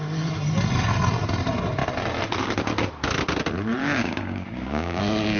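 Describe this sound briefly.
Rally cars passing one after another at full throttle, engines revving up and falling back through gear changes, with tyres squealing in the corners. The sound cuts abruptly between cars several times.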